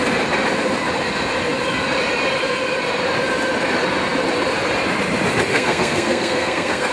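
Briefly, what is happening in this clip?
Freight train's hopper and tank cars rolling past close by, steel wheels on the rails with a steady tone running through the noise.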